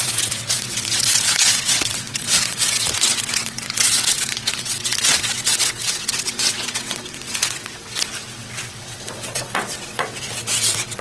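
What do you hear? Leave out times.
Cardboard box and packing material rustling, crinkling and scraping in irregular bursts as the boat is handled out of its box, over a steady low hum.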